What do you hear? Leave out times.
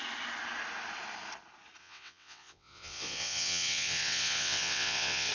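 Aerosol foam air-conditioning cleaner hissing as it is sprayed through its tube into a car's air vents, in three long bursts.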